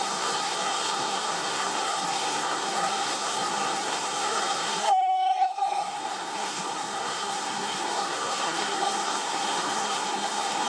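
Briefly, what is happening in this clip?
GWR 4200-class 2-8-0 tank engine No. 4277 'Hercules' letting off a steady hiss of steam.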